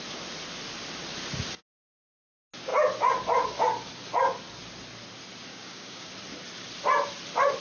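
A dog barking: a quick run of five short barks, then two more near the end, over a steady outdoor hiss. The sound drops out completely for about a second near the start.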